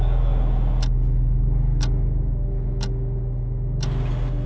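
A light-rail train running with a steady low hum, and over it four sharp clock-like ticks, evenly spaced one second apart.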